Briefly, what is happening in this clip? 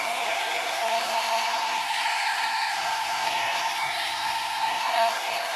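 WEN benchtop thickness planer running and planing a softwood board: a steady motor whine made of several stacked tones, dipping slightly in pitch under load a few times.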